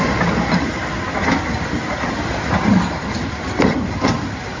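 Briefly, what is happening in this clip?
John Deere tractor engine running as it tows a loaded flatbed trailer through deep flood water, with the water rushing and splashing around the wheels.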